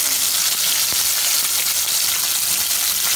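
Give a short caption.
Flour-coated chicken pieces deep-frying in hot oil in an aluminium pot.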